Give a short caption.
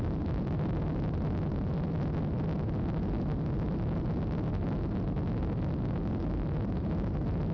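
Cabin noise inside a Boeing 737-800 climbing out after takeoff: a steady, loud, low rumble of its CFM56-7B jet engines and the airflow past the fuselage.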